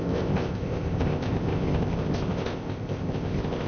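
Old Ford Escort van driven fast over a rough, rutted track, heard from inside the cab: a loud, continuous rumble of engine and tyres with frequent knocks and rattles as the body and suspension are jolted.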